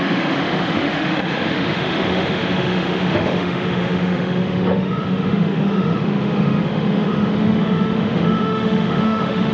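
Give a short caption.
Case 750M crawler dozer's diesel engine running steadily.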